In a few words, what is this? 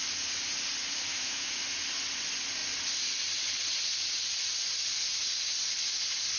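steam locomotive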